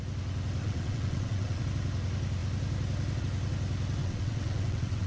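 Honda VF750 Magna's V4 engine idling steadily, with zero change as a left-bank carburetor's mixture screw is turned all the way in. The lack of response is the sign of a clogged idle circuit in that carb.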